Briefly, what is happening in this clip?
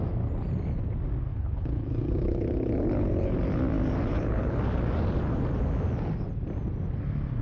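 Husqvarna 701 Enduro's single-cylinder engine running hard under a rider, its note rising and falling with the throttle and easing off briefly a few times.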